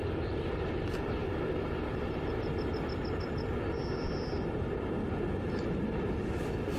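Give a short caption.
Hot air balloon's propane burner firing.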